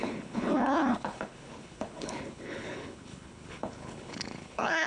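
Black-and-white domestic cat purring close up, with two short louder calls, about half a second in and about four and a half seconds in.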